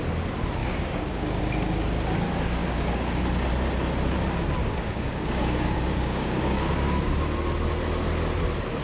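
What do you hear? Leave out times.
Go-kart engine at racing pace, heard from on board, its pitch rising along the straights and dropping back into the corners over and over, inside an enclosed indoor track hall.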